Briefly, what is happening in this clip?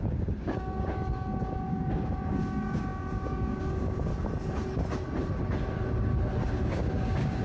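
Passenger coach wheels rolling and clattering over the rail joints while a train horn sounds two long steady blasts.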